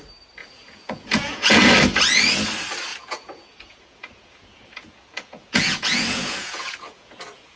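A power drill runs twice, each run about a second long, starting loud and rising in pitch as it goes, with small clicks and knocks of handling between the runs.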